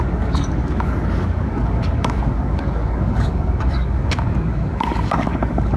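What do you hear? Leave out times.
Rubber handball smacking off the concrete wall and court, and off a player's gloved hand, in a one-wall handball rally.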